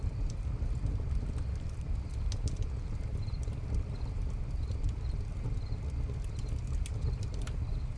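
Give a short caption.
Hearth-fire ambience: wood fire crackling with scattered sharp pops over a low steady rumble. Crickets sing in the background.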